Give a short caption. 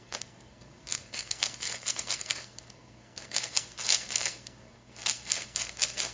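MoYu Cubing Classroom MF5 5x5 speed cube being turned fast during a solve: irregular runs of quick plastic clicking and clacking as the layers snap round, broken by short pauses.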